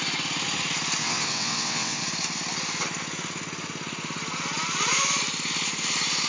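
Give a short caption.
Engine of a modified Murray riding lawn mower running as it is driven over grass and brush.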